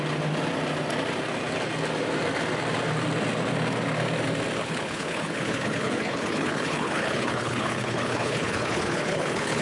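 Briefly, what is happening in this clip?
Vintage Lionel 250 tinplate O-gauge electric locomotive running with its train of freight cars: a steady mechanical running noise from its motor and the wheels on the track, swelling and easing as the train goes round the layout.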